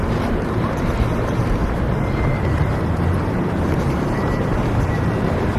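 Steady city street ambience with a low rumble of traffic.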